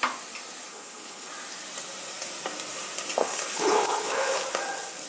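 Sliced onions and green chillies sizzling in hot oil in a non-stick kadai, frying for a tempering, with a spatula scraping and stirring them now and then.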